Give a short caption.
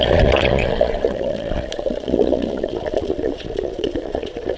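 Muffled water sloshing and gurgling around a camera held just under the sea surface, swelling and fading unevenly.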